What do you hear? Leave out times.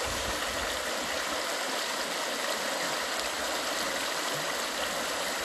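Shallow river water rushing over a rocky riffle.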